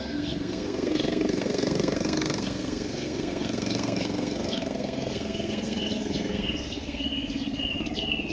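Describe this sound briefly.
Outdoor birdsong.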